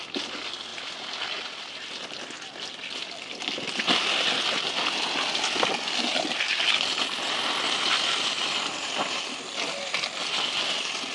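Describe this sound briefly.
Water spraying from a garden hose onto potted plants and wet paving.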